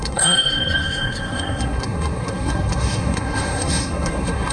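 Fast, steady ticking, about four to five ticks a second. A single bell-like chime is struck about half a second in and rings on for more than a second.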